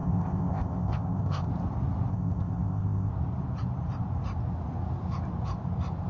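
Ducks quacking in short runs of three or four calls, several runs in a row, over a steady low rumble.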